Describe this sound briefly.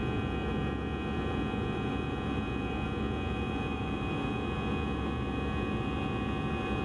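Airbus A320 jet engines at takeoff thrust, heard inside the cabin from a window seat over the wing: a steady engine roar layered with several high fan whines, through the takeoff roll and climb-out.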